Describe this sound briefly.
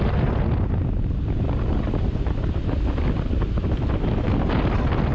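Wind buffeting a GoPro camera's microphone on a mountain bike descending fast on asphalt.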